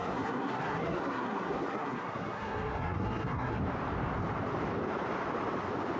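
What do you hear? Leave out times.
Jet airliner on final approach to land, its engines giving a steady, loud rushing roar with no clear build or fade.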